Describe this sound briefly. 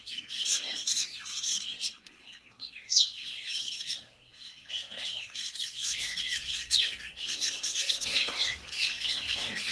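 African grey parrots chirping, whistling and squawking in a near-continuous stream of high calls.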